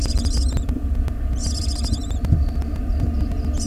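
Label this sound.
barn owl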